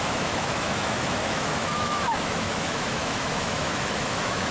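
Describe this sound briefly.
Steady rush of heavy rain and running runoff water. A few faint, brief high calls rise above it.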